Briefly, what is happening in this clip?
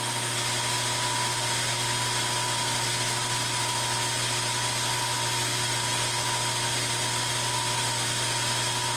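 Milling machine running at a steady speed, with a constant low hum and a steady whine, as a number 21 drill bores tap-drill holes for 10-32 screws in an aluminum block.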